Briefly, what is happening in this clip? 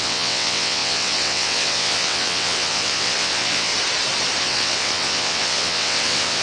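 Waterfall and white-water rapids rushing steadily.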